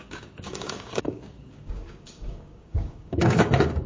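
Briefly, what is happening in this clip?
Crinkly snack packet rustling and crisps being tipped and handled on a ceramic plate.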